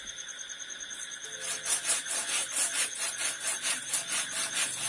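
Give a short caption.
Hand saw cutting through a thin bamboo pole in quick, even back-and-forth strokes.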